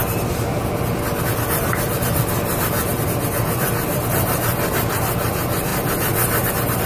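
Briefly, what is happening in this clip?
Graphite pencil scratching and rubbing on drawing paper in light, steady sketching strokes.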